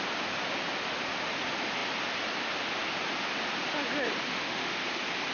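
Steady roar of ocean surf breaking on a sandy beach, with a short faint voice about three and a half seconds in.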